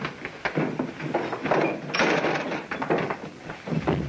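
A short scuffle on an old film soundtrack: a quick, irregular run of thuds, knocks and shuffling.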